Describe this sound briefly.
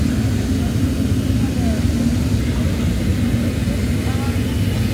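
Steady low drone of a moored warship's machinery and ventilation, with a faint murmur of voices under it.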